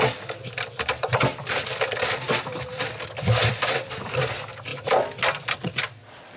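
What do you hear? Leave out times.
A hand scraping and peeling a thick mat of lint off a surface.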